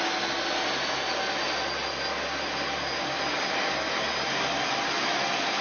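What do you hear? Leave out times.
KiHa 40-series diesel railcar pulling out of the platform.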